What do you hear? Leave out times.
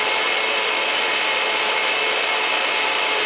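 Fein KBH 25 hand-held core drill with a carbide-tipped core cutter boring through 3/8 in mild steel plate: a steady, loud motor whine over the grinding of the cutter in the metal.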